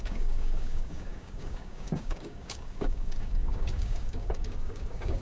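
Boat under way at slow trolling speed: a heavy, uneven low rumble of engine and water, with scattered clicks and knocks over it.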